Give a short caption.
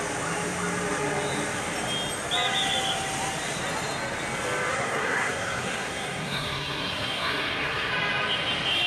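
Busy street noise heard from high above: a crowd of many voices, traffic running, and short horn toots several times.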